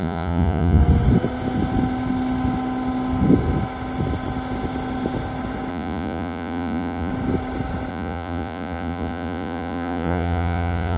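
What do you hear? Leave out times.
Manitou MT 1740 SLT telehandler's diesel engine running as the machine manoeuvres, its pitch rising and falling with the throttle.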